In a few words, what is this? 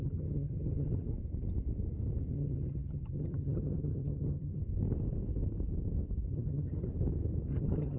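wind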